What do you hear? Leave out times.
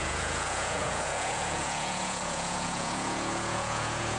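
Mercedes-Benz G500's V8 engine pulling hard under load as the SUV ploughs through snow and mud, with a dense rush of splashing slush.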